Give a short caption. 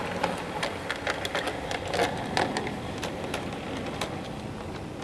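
Live-steam garden railway train running along the track: a steady mechanical rattle with many sharp clicks from the wheels on the rails.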